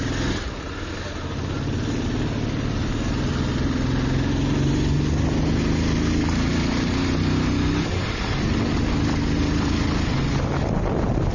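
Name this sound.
motorcycle engine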